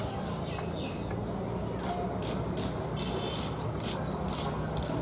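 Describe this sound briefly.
Small red onion being peeled and trimmed by hand.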